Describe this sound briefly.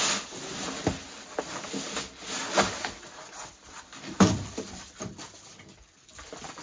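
A wheelbarrow load of gravel tipped out onto a pile: a rush of pouring, rattling stones.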